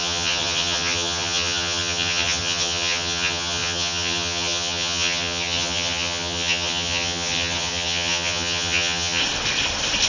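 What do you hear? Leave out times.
Rain pouring down and splashing on concrete patio steps and pavers: a steady hiss of many small drop impacts.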